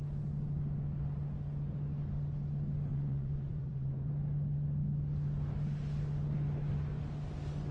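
Motorboat engine running at a steady cruising speed, a constant low drone, with wind buffeting the microphone and water rushing past the hull. The wind noise swells from about five and a half seconds in.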